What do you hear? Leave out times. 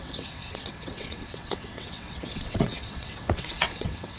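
A Shih Tzu puppy biting and pawing at a plastic Weazel Ball toy: irregular clicks and taps of teeth on the hard plastic shell, with a few duller knocks.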